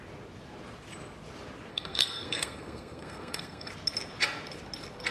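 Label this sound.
camshaft pulley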